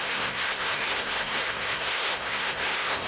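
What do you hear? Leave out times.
Hand-sanding the bottom of a foam surfboard blank with a sanding block to shape channels.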